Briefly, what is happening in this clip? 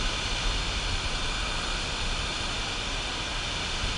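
Turbulent white water rushing out below a dam, a steady hiss with a low rumble underneath.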